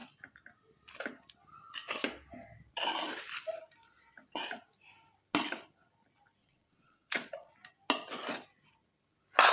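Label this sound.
spatula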